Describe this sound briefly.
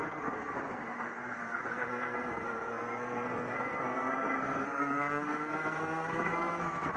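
Onboard racing kart engine at race pace.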